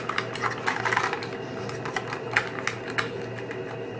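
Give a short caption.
Holga 135 film camera being closed after loading: a string of light clicks and taps as the back is fitted to the body.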